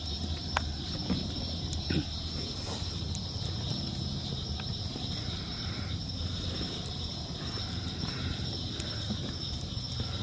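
Campfire burning with a few sharp crackling pops from the burning wood, over a steady chorus of crickets.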